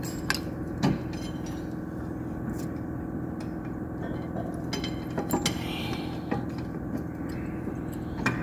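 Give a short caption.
Scattered metallic clinks and clicks as new rear drum-brake shoes, return springs and adjuster are fitted onto a Kia Pegas backing plate by hand, over a steady low hum.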